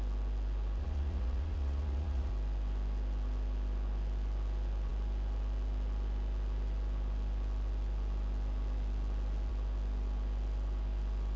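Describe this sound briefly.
Steady low electrical hum with a faint hiss underneath, unchanging throughout: mains hum and noise from the narration recording setup.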